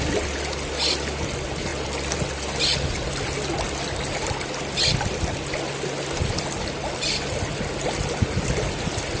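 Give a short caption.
Shallow mountain river running over and around boulders: a steady rush and ripple of water.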